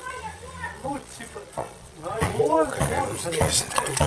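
People talking: quiet voices at first, getting louder past the middle.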